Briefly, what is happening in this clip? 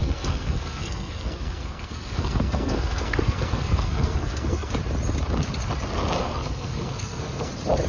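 BMX bikes rolling over concrete sidewalk and street, with wind rumbling on the microphone and irregular knocks and rattles from the bikes throughout.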